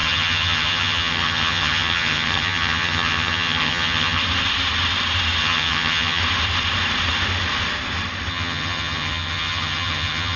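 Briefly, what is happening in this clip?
Onboard sound of a motorcycle being ridden at road speed: steady wind rush over the mounted microphone, with the engine note underneath, its pitch rising and falling with the throttle.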